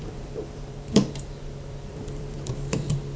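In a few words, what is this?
screwdriver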